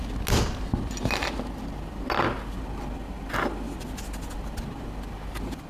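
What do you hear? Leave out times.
Irregular sharp clicks and taps of small metal tools handling a diver's watch bezel at the bench.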